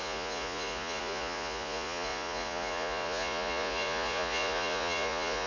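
Steady hum and hiss of a commuter rail train on the tracks, with a faint high whine.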